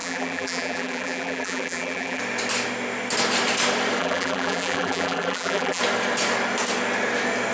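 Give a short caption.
Metal lathe running under a boring cut inside a sprocket's bore: a steady gear hum under a dense cutting hiss, with frequent sharp ticks.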